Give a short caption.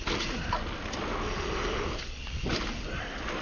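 Mountain bike descending a dirt and gravel trail: wind rumbling on the camera microphone over the rolling noise of the tyres, with scattered rattles and clicks from the bike.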